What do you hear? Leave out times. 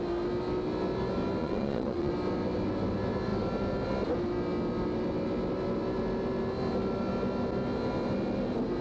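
BMW S54 straight-six of an E36 race car, heard from the cockpit, running at full throttle with revs climbing and quick sequential-gearbox upshifts.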